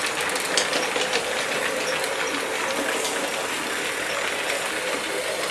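A model railway train running steadily on its track: the small electric motor of a Hattons P class model tank locomotive hums, with the carriage wheels clicking lightly over the rails.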